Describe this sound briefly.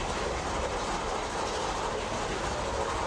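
Big Thunder Mountain Railroad's mine-train roller coaster cars rattling along the track at speed, heard from on board. A steady low rumble runs under the clatter.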